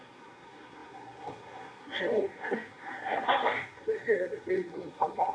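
Recorded emergency phone call: a steady low hum on the line for about two seconds, then voices talking, too unclear to make out.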